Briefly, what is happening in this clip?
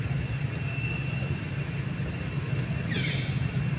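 Steady low background rumble.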